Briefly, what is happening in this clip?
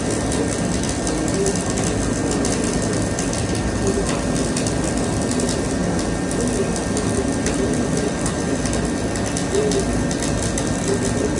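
Dual shield (gas-shielded flux-cored) welding arc burning steadily as a build-up bead is run, a continuous fine crackle that never breaks.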